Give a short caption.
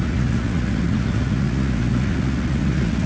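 Steady low background hum with no speech, the constant drone of a room's machinery or recording noise, with a few very faint soft touches over it.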